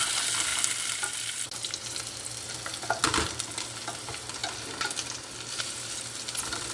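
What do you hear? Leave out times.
Sliced onions frying in hot oil in an aluminium pot, sizzling, with a wooden spatula scraping and clicking against the pot as they are stirred.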